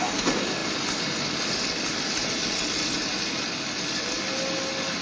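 Steady hiss of assembly-line background noise, with a brief steady whine about four seconds in.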